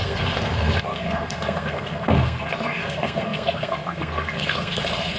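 Chicken curry with freshly added masala paste bubbling in an aluminium pot: a steady wet, bubbling noise. There is one sharp knock about two seconds in.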